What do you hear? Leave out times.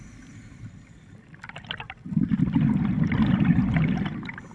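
Scuba regulator breathing heard underwater.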